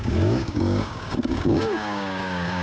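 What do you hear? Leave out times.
A KTM two-stroke enduro motorcycle engine being revved in short bursts of throttle, rising and falling again and again, as the bike is worked slowly through tight, technical going.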